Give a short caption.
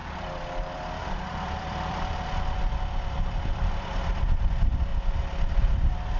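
Tracked excavator's diesel engine running steadily, with a higher hydraulic whine that holds its pitch and dips briefly a few times.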